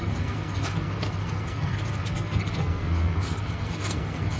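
A plastic pizza-cutter wheel rolls through a baked pizza on a wire rack, making a few faint scattered clicks and crackles. Under it runs a steady low hum, which is the loudest sound.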